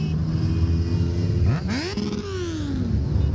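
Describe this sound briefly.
A long procession of motorcycles and scooters riding past one after another, their engine notes rising and falling as each goes by. Horns are tooted several times, in short honks.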